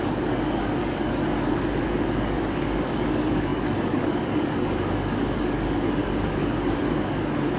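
Steady hum of trains standing at station platforms, with low droning tones.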